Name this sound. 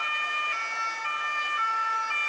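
siren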